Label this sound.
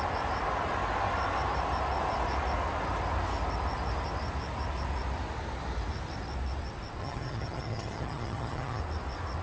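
cricket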